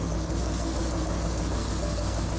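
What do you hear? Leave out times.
CNC punch press rapidly punching rows of slotted holes in a stainless steel sheet: a steady, fast stream of punch strokes over the machine's low hum.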